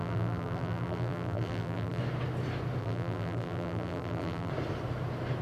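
JR Freight DF200 diesel-electric locomotive hauling a container freight train, its diesel engine running with a steady low drone under the rolling noise of the wagons, with a few faint clicks from the wheels.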